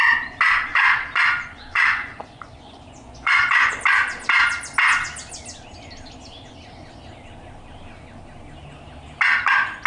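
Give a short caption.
Hand-worked turkey call sending out four runs of hen yelps, each a quick, even string of notes.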